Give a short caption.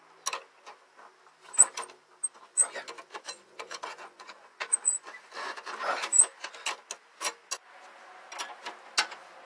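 Steel combination wrenches clinking and ticking against the nuts of a go-kart's front spindle and tie rod end as they are worked loose.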